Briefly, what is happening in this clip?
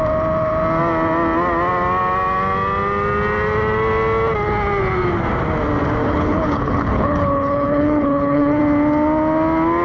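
Dwarf car's motorcycle-based engine at racing speed, heard on board.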